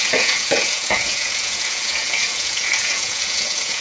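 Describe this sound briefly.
Grated raw potato rösti frying in plenty of oil in a pan, a steady sizzle, with frequent short knocks and scrapes of handling over it.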